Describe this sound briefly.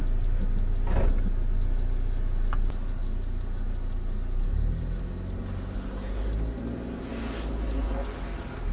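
A car's engine running steadily with a low rumble, heard from inside the cabin.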